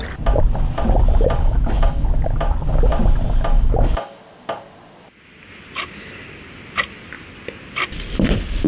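Small scattered ticks and clicks over a low rumble, cutting off abruptly a little over three and a half seconds in to a faint hiss. Near the end come a few sharp knocks and handling noise as a coat is lifted off a hook on a door.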